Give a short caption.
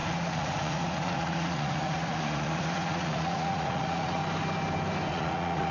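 John Deere 8R-series tractor's diesel engine running steadily under the heavy load of ploughing with a mounted reversible plough, with a steady high whine over the engine note.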